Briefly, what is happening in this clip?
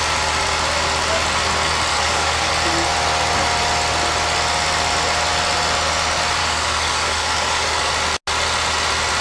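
Home-movie film projector running steadily: an even motor whir with a constant hiss and low hum.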